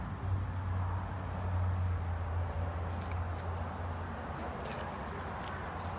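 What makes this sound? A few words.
car engine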